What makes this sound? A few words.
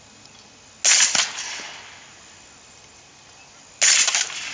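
rifle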